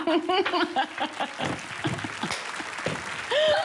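Excited laughter from the contestants, a pulsing "ha-ha" voice in the first second, then light applause with scattered claps and a short exclamation near the end.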